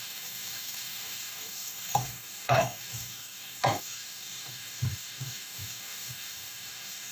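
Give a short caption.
Wooden spatula knocking and scraping against a nonstick wok while stir-frying meat and vegetables, with a faint sizzle underneath.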